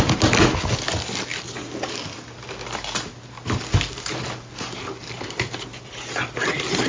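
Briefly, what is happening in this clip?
Cardboard shipping box being opened by hand: flaps pulled up with packing tape tearing and cardboard scraping.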